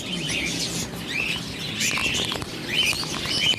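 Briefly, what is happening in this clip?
Many caged birds in a bird shop chirping over one another in short, repeated high chirps.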